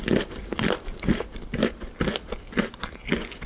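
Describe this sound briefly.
Close-up crunching and chewing of a chocolate ice cream cone: the hard chocolate coating and crisp wafer cone crackle in a dense run of sharp clicks as it is bitten and chewed, with a few louder bites.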